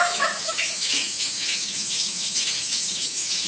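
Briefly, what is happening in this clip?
Water from a wall tap running steadily onto a pug's back and splashing on the tiled floor during its bath.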